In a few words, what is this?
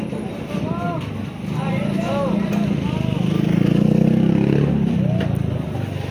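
motorcycle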